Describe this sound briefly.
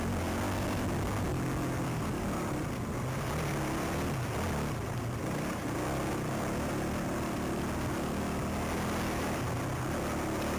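Enduro motorcycle engine running hard with the revs constantly rising and falling as the bike works along a rough, muddy trail.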